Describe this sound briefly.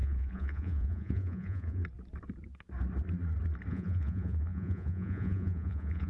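Choppy water sloshing and splashing over a waterproof action camera held at the waterline beside a boat hull: a muffled low rumble with small splashes.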